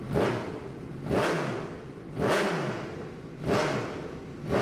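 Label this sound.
motorcycle exhaust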